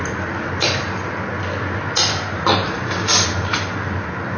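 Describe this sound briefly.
Close-up eating sounds: lips and fingers smacking wetly as sauce is sucked off the fingers, with about half a dozen sharp smacks.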